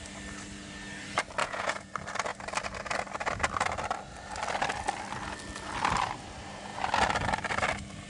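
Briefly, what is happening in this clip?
Pink Hetty canister vacuum cleaner running with a steady hum, as its floor tool is pushed over a dirt and gravel path. Grit and small stones clatter and crackle through the nozzle and hose in bursts.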